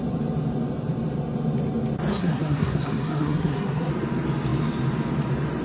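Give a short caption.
A steady low machine hum runs throughout.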